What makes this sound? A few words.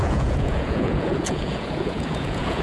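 waves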